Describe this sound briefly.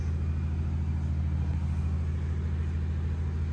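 Steady low engine-like drone that does not change.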